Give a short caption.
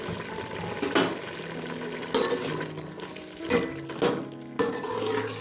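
A metal slotted spoon stirring and scraping through thick beef curry in a karahi, knocking and clinking against the pan at irregular moments over a light frying sizzle.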